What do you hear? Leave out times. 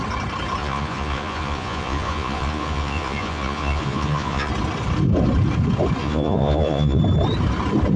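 Truck engine running to drive an XCMG SQ8ZK3Q truck-mounted knuckle-boom crane as the boom is moved, a steady high whine over the engine's rumble.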